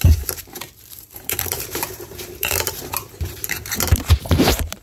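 Irregular rubbing, crinkling and tapping handling noise as a foam scrub sponge is squeezed and moved about right at the phone's microphone, with a dull thump a fraction of a second in and two more near the end.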